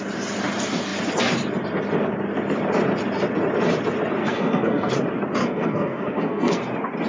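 Samsung Eco Bubble WW90J5456FX washing machine running early in its wash cycle: a steady hum ends with a sharp click about one and a half seconds in, followed by irregular mechanical noise with scattered clicks and knocks.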